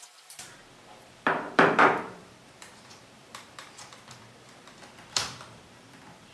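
Hands and a small screwdriver handling the plastic and metal parts of an open laptop while its cooling fan screws are undone and the fan is worked loose: scattered light clicks, a louder couple of knocks about two seconds in, and a sharp click a little after five seconds.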